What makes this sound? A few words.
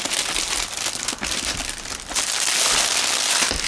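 plastic bag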